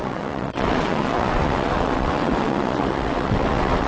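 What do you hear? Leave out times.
Whitewater of tidal rapids rushing and breaking, with wind on the microphone.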